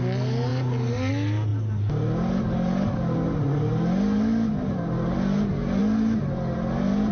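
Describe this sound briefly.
Nissan S13 drift car's engine heard from inside the cabin, revving up and down over and over through a drift, with tyres skidding.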